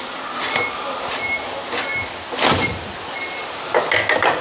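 Sharp knocks from a car windscreen being worked loose from its frame: one at the start, one about two and a half seconds in, then a quick run of cracking knocks near the end as the glass and its bonding break free.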